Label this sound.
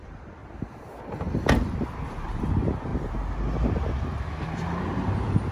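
car tailgate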